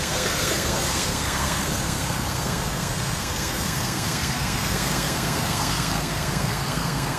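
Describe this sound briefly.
Outdoor ambience with a steady low rumble of road traffic.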